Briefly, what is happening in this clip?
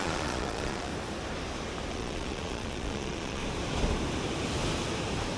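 Sea waves surging and breaking against rock outcrops and a concrete seawall: a steady wash of surf that swells a little now and then.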